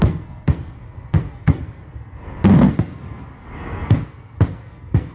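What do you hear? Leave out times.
Daylight aerial firework shells bursting overhead in an irregular series of sharp, loud bangs, some single and some in quick clusters.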